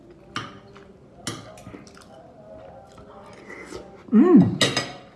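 Eating sounds: a metal spoon and fork clinking against a ceramic plate a few separate times. A short hummed 'mm' rises and falls about four seconds in, followed at once by the loudest clink.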